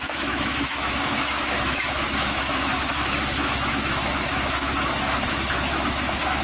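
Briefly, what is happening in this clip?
Portable drum concrete mixer running while wet concrete pours from its tilted drum down a metal chute: a steady, noisy hiss with faint fine rattling.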